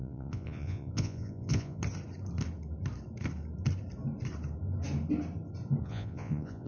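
Eating sounds from a man eating rice with his hand: a string of sharp, irregular clicks and smacks, about two or three a second, one louder about one and a half seconds in.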